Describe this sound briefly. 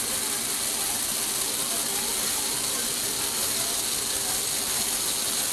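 Lego Technic electric motor driving its gear train, turning and tilting a toy car on a platform: a steady mechanical whir with a hum of gear tones.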